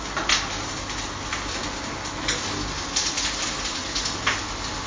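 Chopped onion sizzling steadily in olive oil in a frying pan, with a few sharp knife chops on a plastic cutting board.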